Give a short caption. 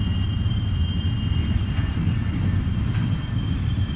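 Freight train rolling past: a steady low rumble of the cars on the rails, with high-pitched wheel squeal that holds several steady tones.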